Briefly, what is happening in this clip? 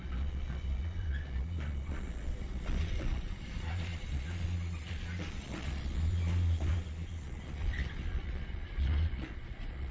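Container freight wagons rolling past at speed: a steady low rumble of wheels on rail.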